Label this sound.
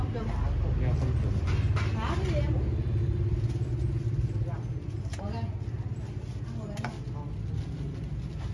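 cleaver chopping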